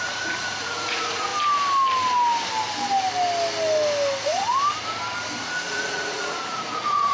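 Police car siren wailing: each cycle rises quickly, holds a moment, then falls slowly over about four seconds, and the wail repeats twice, over steady background noise.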